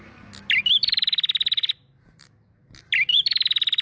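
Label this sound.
canary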